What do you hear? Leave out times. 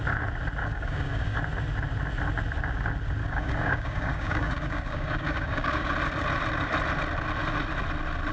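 Loud, steady rush of airflow and four-turbofan engine noise from a BAe RJ85 air tanker in low flight, picked up by a camera mounted on the outside of the aircraft, with a deep rumble under it, during a water drop.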